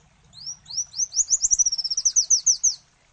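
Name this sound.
sunbird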